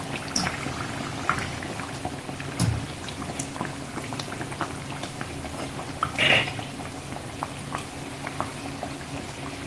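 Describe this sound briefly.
Banana-and-cassava pancakes deep-frying in a pan of oil: faint steady sizzling and bubbling, with scattered sharp clicks and pops as the spoon turns them in the pan.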